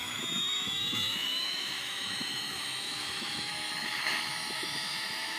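Align T-Rex 450L Dominator electric RC helicopter spooling up on the ground: a high motor and rotor whine rising slowly in pitch as the head speed builds, with a brief rush of noise about three and a half seconds in.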